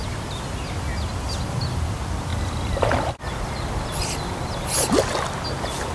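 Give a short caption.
Riverbank ambience.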